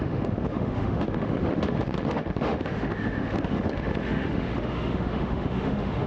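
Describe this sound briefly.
Wheeled armoured vehicle driving along an unpaved road, heard from on top of the hull: a steady engine and tyre rumble.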